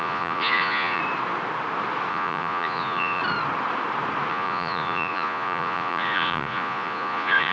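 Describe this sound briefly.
Steady wash of the sea against a rocky shore.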